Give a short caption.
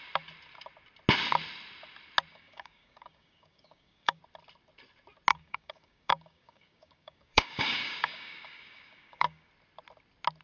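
Rifle shots on a shooting line: about eight loud cracks at irregular intervals, each trailing off in a rolling echo, with light clicks and knocks between them.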